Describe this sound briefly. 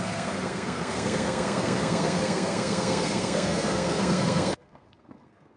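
An announcer calls the last numbers of a race-start countdown.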